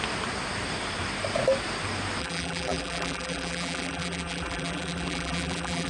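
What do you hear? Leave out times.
A steady hiss.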